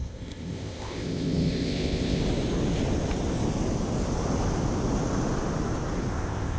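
Wind noise on the microphone over the steady wash of ocean surf breaking on the beach, growing louder about a second in and then holding steady.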